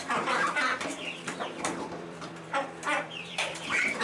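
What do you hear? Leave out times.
Young Khaki Campbell ducks crowded together, giving short calls while their wings flap and their feet scuffle on the litter in scattered bursts.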